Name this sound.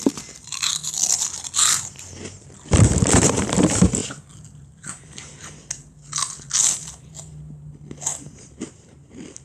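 crunching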